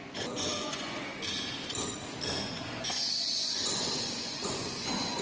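Automatic double-bed heat press in use: scattered knocks and clicks, then about three seconds in a loud hiss of compressed air lasting about a second and a half from the press's pneumatic system.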